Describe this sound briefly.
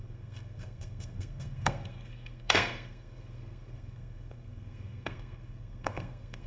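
Small clicks and taps from handling an iPhone 5 and its parts by hand during a repair.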